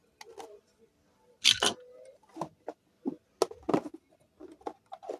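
Packaging being worked open by hand: irregular small clicks and rustles, with one sharper crackle about one and a half seconds in.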